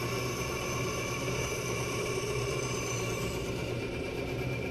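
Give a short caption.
Bandsaw running with a steady hum.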